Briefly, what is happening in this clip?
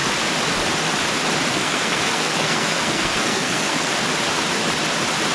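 Steady, even rush of water from a tall, narrow waterfall and the stream below it.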